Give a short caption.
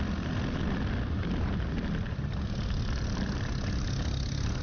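Briggs & Stratton LO206 single-cylinder four-stroke kart engine running hard under racing load, heard from onboard the kart: a loud, steady engine note that shifts only slightly in pitch.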